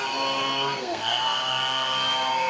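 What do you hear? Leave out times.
Home-built chainsaw modelled on the Stihl 070 running at high revs while ripping lengthwise through a medang log.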